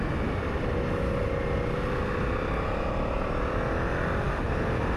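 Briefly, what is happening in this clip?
KTM 990 Superduke's V-twin engine pulling the bike along, its pitch rising and falling a few times as it revs up out of bends and eases off, over heavy wind rush on the microphone.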